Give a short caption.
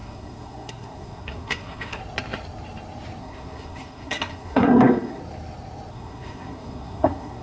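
Kitchen handling sounds around a cold non-stick frying pan: scattered clicks and knocks of a glass oil bottle and utensils as olive oil is poured in and sliced garlic added.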